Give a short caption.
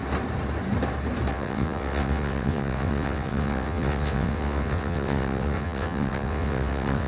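Heavy thunderstorm rain pelting down steadily: a dense patter of countless drops over a low rumble.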